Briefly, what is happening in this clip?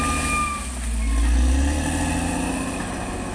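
Caterpillar D6R XL bulldozer's diesel engine running while the dozer works the slope.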